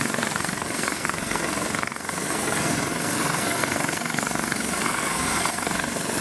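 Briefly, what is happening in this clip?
Eurocopter AS365 Dauphin air ambulance helicopter running at flying power as it lifts off and climbs away overhead: loud, steady turbine whine and rotor noise.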